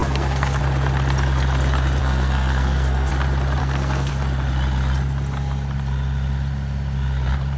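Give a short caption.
Komatsu D20A crawler bulldozer's diesel engine running steadily with a low drone as the dozer pushes soil with its blade.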